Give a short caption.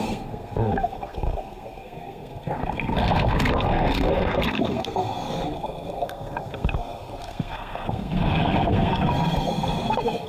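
Scuba breathing underwater through a regulator.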